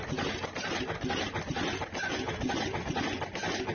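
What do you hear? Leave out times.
Old stationary horizontal diesel engine of the Ruston Hornsby pattern, a 20 hp, 300 rpm Saeed Brothers (Lahore) build with a heavy flywheel, running steadily at working speed with an even, rapid mechanical beat.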